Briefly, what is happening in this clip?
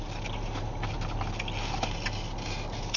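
Steady low hum of a car running, heard inside the cabin.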